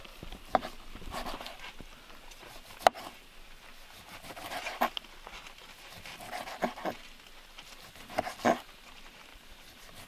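A large knife slicing smoked venison on a plastic cutting board, the blade knocking on the board several times, sharpest about three seconds in, with fainter sounds in between.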